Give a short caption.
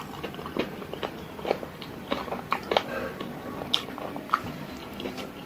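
Close-miked eating of sauce-coated spicy fried chicken wings: irregular bites, crunches and chewing.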